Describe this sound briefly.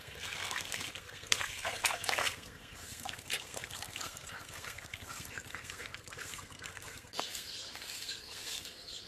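Pond water splashing and sloshing in bursts as a bamboo basket of potatoes is dipped and swirled in it for washing.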